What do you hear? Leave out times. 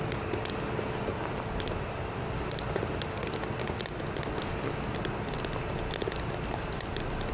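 Steady rushing background noise, dotted with frequent short crackles and clicks, a faint steady hum underneath and a few low rumbles.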